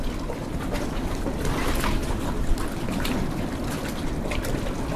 Soundscapes > Nature
Resonant sea wash sound in a small cove with a small sea arch. Some of the sounds produced are like soft sighs from some kind of creature. TASCAM DR05X